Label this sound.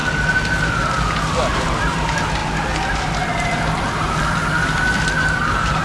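siren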